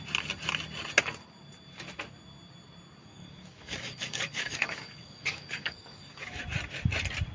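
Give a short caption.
Knife blade scraping along bamboo poles in quick repeated strokes, coming in spells with short pauses between them.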